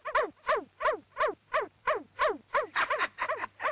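A man laughing hard in a long unbroken run of even 'ha' syllables, about five a second, each dropping in pitch.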